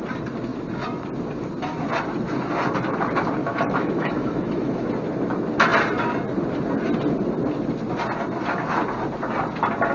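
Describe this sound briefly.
Footplate noise of a BR Standard 9F 2-10-0 steam locomotive running with a train: a steady rumble and hiss with wheels clicking over the rail joints.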